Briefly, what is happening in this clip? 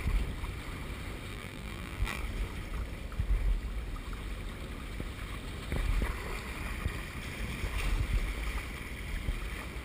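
Water rushing and splashing along the hulls of a small Hobie Wave catamaran under sail, with gusty wind buffeting the microphone. Short knocks come now and then.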